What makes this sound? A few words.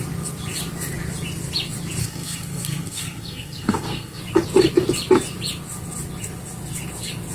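chicken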